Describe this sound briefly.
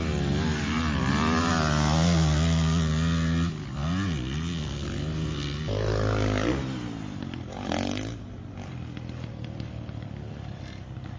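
YCF 190 pit bike's single-cylinder four-stroke engine revving hard out on the track, climbing in pitch through each gear and dropping off sharply as the rider shuts the throttle, again and again.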